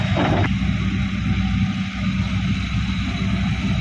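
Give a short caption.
Diesel engines of a Mahindra tractor and a Case 770 backhoe loader running steadily.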